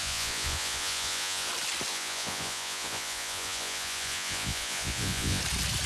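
Snowmelt running and splashing down over rocks in a small mountain stream: a steady rushing hiss.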